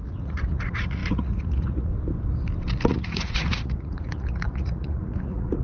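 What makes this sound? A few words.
cat eating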